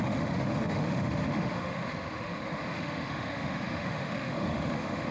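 Screw-top gas canister camping stove burning with a steady hiss, dropping away near the end.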